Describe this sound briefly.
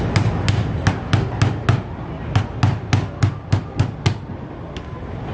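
A steel knife-sharpening rod rapping a live mud crab's claw to crack the shell.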